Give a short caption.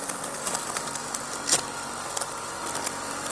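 Mammotion Luba 2 AWD robotic mower running, its electric drive and blade motors whirring steadily as it drives through leafy ground cover. The tone shifts abruptly a few times.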